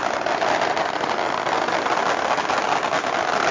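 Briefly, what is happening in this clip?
Strings of firecrackers going off on the ground in a continuous, rapid crackle of pops.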